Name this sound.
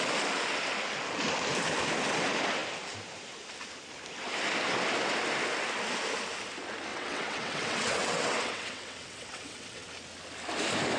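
ocean waves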